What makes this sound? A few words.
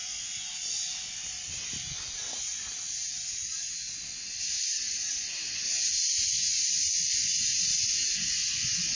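steam locomotive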